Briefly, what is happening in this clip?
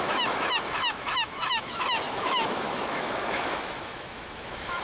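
Surf and wind on the microphone in swelling gusts. Over them a bird calls in quick runs of short repeated notes.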